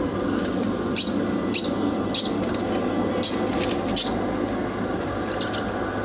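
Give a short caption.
A degu barking after mating.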